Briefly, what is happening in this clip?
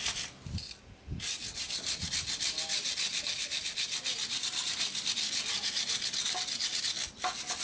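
Hand-held steel wire brush scrubbing the dirty gearbox casing of a Ford Sierra in fast back-and-forth strokes, scratching off dirt and grime, in several bouts with short breaks between them.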